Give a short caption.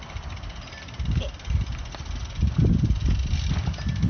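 Uneven low rumble of wind and handling noise on a phone microphone as a loaded bikepacking bicycle is walked along.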